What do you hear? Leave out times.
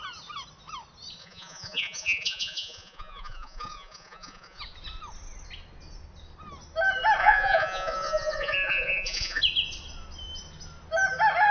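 Mixed birdsong.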